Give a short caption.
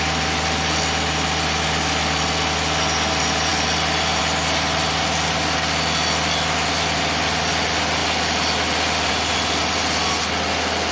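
TimberKing 2020 bandsaw mill's engine running steadily at high speed.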